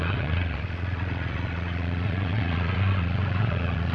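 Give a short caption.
Motorcycle engine running at a steady speed while riding, heard from the rider's seat, with wind and road noise.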